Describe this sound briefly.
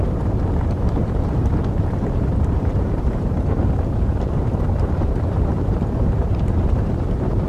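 Steady low wind noise, like a winter storm, under the faint crackle of burning wood logs.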